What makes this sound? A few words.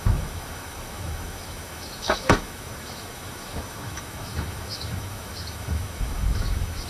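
arrow impact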